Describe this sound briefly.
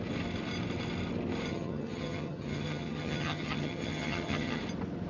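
Sailboat under way, with a steady low hum of its inboard engine under rushing wind and water noise.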